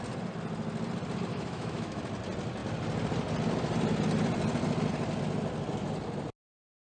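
Classic car engines running as vintage cars set off, growing louder over several seconds as one passes close, then cut off abruptly near the end.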